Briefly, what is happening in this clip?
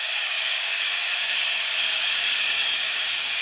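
Steel rings of a tractor-drawn field roller rolling over asphalt.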